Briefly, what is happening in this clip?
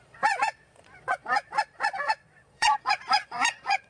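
Geese honking, many short calls overlapping.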